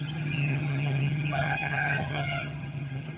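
A rooster crowing: a call of a few short arched notes about halfway through, over a low steady hum.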